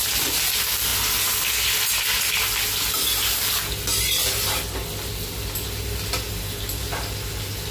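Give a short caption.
Potato and jackfruit pieces sizzling as they drop into hot oil in a kadhai, while a steel spatula scrapes and clicks against the pan as they are stirred.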